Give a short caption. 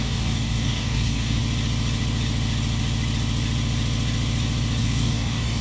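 Dodge Ram pickup's engine running at idle with the hood open.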